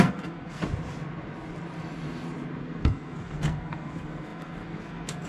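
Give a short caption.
Workshop handling sounds at an injector test bench.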